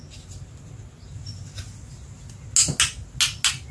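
A loaded paintbrush tapped against the handle of a second brush, giving about five sharp clicks in the last second and a half, roughly three a second, as watery paint is flicked off the bristles to spatter stars.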